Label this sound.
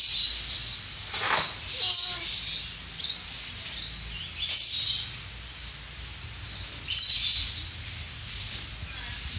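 bird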